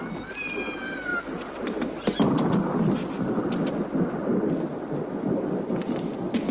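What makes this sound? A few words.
cat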